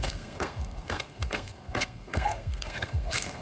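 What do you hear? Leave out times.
A Becker BK9 bowie knife chopping into wood: about nine sharp strikes at uneven intervals.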